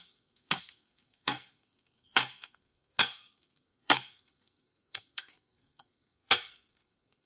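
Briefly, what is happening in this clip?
Machete blade chopping into green bamboo.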